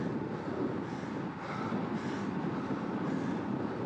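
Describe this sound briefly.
Road bike ridden hard at about 40 km/h: steady wind rush over the bike-mounted microphone mixed with tyre noise on asphalt.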